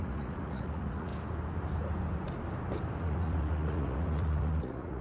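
A motor vehicle engine running with a steady low hum over street noise. The hum cuts off suddenly near the end.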